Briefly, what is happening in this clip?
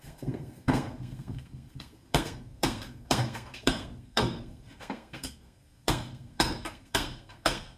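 Carving axe chopping into a block of green, still-wet black walnut set on a wooden chopping stump.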